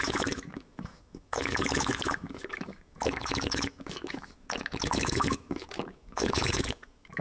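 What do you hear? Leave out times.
A person drinking from a water fountain.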